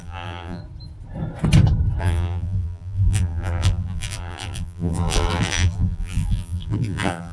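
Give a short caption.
Scattered knocks, clicks and scrapes of solar panel frames and mounting clamps being handled and nudged into line on the roof rails, over a low rumble.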